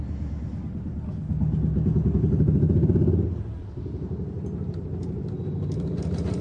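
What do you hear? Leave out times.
Electric sewing machine motor running in stretches of stitching, with the fast patter of the needle.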